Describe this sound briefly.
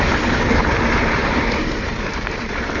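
Mountain bike rolling down a rough dirt trail: a steady rumble of tyres and wind on the microphone.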